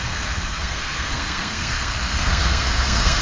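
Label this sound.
river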